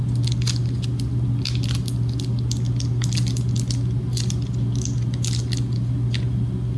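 A small plastic bag crinkling in irregular crackles and rustles as it is handled and opened by hand. A steady low hum runs underneath.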